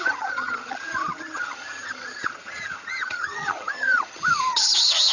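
Puppy whimpering: a steady run of short, high whines that rise and fall, several a second. About five seconds in, a loud, high rasping buzz cuts in for about a second.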